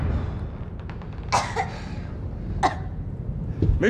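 A person coughing: one short cough with a small follow-up about one and a half seconds in, then another cough near three seconds, winded after being knocked down onto the ring mat.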